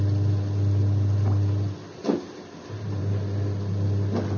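A steady low electrical hum cuts out for about a second around two seconds in, then comes back. Over it there are a few short sharp knocks as cubed potatoes are dropped into an aluminium pot.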